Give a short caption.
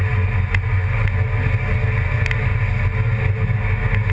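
A motor vehicle's engine running steadily at an even pitch, with a low drone, close to the microphone.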